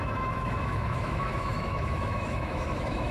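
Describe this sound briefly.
Freight train wagons rolling past on the rails, a steady rumble with a thin high tone running over it.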